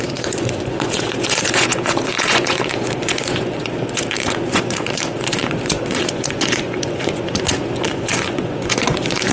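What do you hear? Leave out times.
Clear plastic prize packet crinkling as fingers unwrap it.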